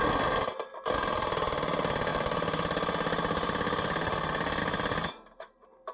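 Earthquake XT impact wrench hammering as it runs down a nut on a disc harrow's bearing-retainer bolt. A short burst comes first, then one steady run of about four seconds that cuts off, leaving a few light metal clicks.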